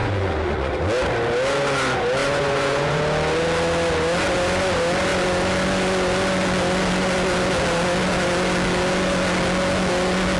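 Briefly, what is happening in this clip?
Short-course off-road race vehicle's engine heard loud from inside the cockpit, held at high revs under way.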